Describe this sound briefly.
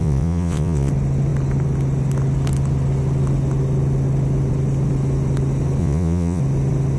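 Helicopter in flight: a loud, steady drone dominated by one strong low hum.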